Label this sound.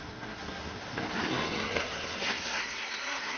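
4x4 vehicle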